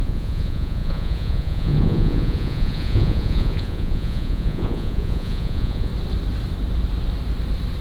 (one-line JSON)
{"title": "龍門漁港, Huxi Township - Next to the pier", "date": "2014-10-21 10:25:00", "description": "Next to the pier", "latitude": "23.56", "longitude": "119.68", "altitude": "3", "timezone": "Asia/Taipei"}